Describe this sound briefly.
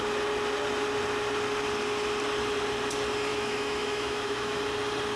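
Rush Model 252S drill grinder running under automatic infeed: its grinding wheel and air-driven workhead turn with a steady hum and a steady mid-pitched tone.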